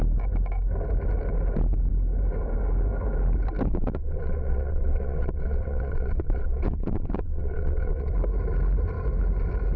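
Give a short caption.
Heavy wind noise on the microphone of a camera riding on a moving bicycle, a steady deep rumble, with frequent short clicks and rattles as the camera jolts over the road surface.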